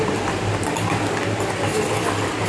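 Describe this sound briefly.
Metal ladle stirring milky payasam in a metal pot on a gas stove while the sugar dissolves: soft scraping and sloshing over a low steady hum.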